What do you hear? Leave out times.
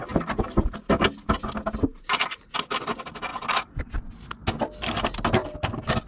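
Metal parts clinking and scraping as a bolt, spacer and washer are worked through the plow blade's pivot bracket.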